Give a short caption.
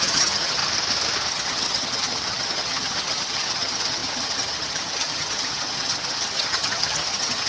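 Heavy rain falling onto floodwater.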